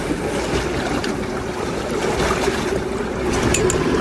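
Wind on the microphone and water noise around a small fishing boat, with a steady low hum underneath. A few faint clicks come near the end.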